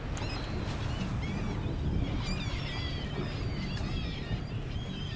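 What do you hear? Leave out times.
A flock of seabirds calling over a striped bass blitz, many short, high, overlapping cries throughout, the birds working the baitfish pushed up by the feeding fish. Underneath, a boat engine's steady low hum and the wash of wind and water.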